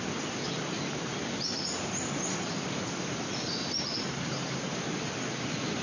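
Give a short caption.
Rainforest ambience: a steady high insect drone under scattered short bird chirps.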